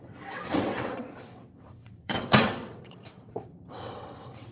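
Kitchen clatter: a few sharp knocks and scrapes of cookware, among them a glass lid being set on a metal wok. The loudest pair of knocks comes about two and a half seconds in.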